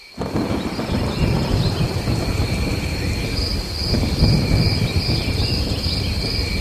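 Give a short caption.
Rainforest storm ambience fading in: faint, high, steady insect chirping comes first.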